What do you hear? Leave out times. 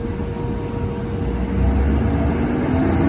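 Ford Super Duty ambulance driving past.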